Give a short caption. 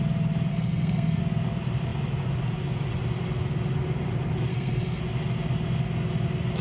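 Steady low drone of a 2014 Ford Mustang GT with its 5.0-litre Coyote V8, heard from inside the cabin while cruising at highway speed, with road and tyre noise.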